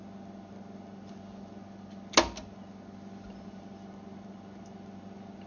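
Steady low electrical hum from the 1948 Hallicrafters TV chassis, powered up while its supply voltage is slowly raised, with one sharp click about two seconds in.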